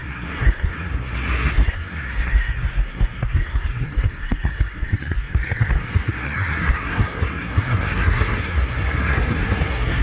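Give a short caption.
Motocross bike engine rising and falling as the throttle is opened and closed around the track, with heavy wind buffeting on the action camera's microphone.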